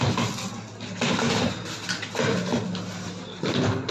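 Hard-shell VIP trolley suitcase being handled and laid down on the floor: a scattered series of clicks and knocks from its handle and plastic shell, the sharpest about two and a half seconds in.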